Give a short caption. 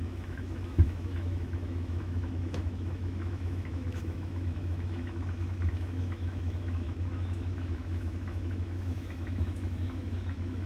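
A steady low machine hum.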